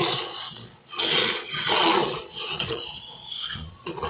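Steel spoon stirring milk and rice for kheer in a steel pot, scraping along the pot in a few rubbing strokes, with a light clink near the middle.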